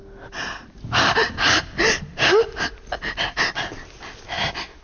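A woman's breath coming in a quick series of sharp, audible gasps, about a dozen short breaths, one or two catching in her voice like a sob.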